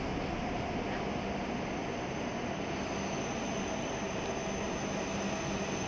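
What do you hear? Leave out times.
E7 series Shinkansen train running slowly along the platform as it pulls in to a stop.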